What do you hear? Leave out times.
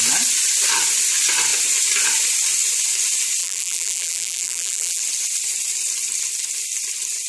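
Sliced onions and ginger frying in oil in an aluminium pressure cooker, a steady high sizzle as they brown.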